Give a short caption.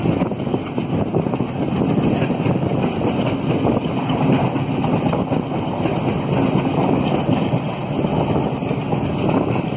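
Indian Railways passenger train running along the track, heard from onboard at an open coach window: a steady rumble and rattle of wheels on rail with frequent clicks, under the working engine of the WDM-3D diesel locomotive hauling it.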